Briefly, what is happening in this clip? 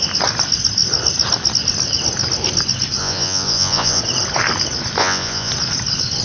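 Steady chorus of forest insects, a continuous high shrill with fast pulsing chirps beneath it, overlaid by scattered crunches and snaps of footsteps on leaf litter and dry sticks being gathered for firewood.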